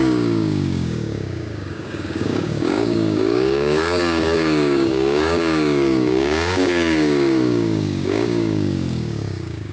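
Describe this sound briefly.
Yamaha MT-15's single-cylinder engine, fitted with an aftermarket 'M1 Akra' full exhaust. It idles with an even, rapid beat.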